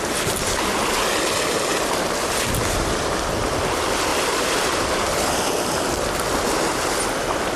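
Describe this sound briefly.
Sea surf washing steadily against a rocky shore, with wind on the microphone.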